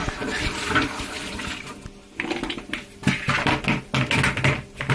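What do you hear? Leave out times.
Kitchen mixer tap running in short spells into a sink as dishes are rinsed by hand, with sharp clinks and knocks of dishes against the sink in between.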